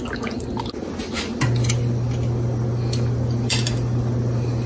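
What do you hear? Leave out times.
Curry gravy simmering in a pan, with faint scattered bubble pops and a few sharper clicks.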